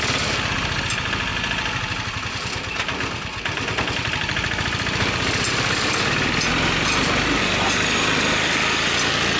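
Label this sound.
autorickshaw engine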